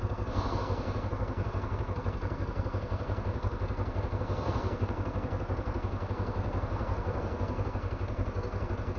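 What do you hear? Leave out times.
Kawasaki Ninja 500's parallel-twin engine.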